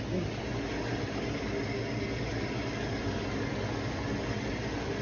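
A steady hissing rush from the stove, with a few faint steady tones in it, that starts and stops abruptly.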